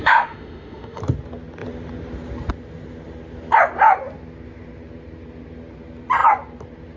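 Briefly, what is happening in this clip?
Eight-week-old puppy barking.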